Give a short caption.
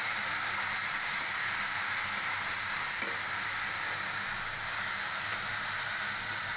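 Chopped onions and ginger-garlic paste sizzling in oil in a non-stick kadhai while being stirred and sautéed with a wooden spatula.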